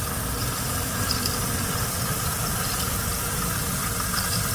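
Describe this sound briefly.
Model railway train, a class 08 diesel shunter with coaches, running on the layout.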